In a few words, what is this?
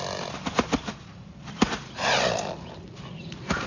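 horse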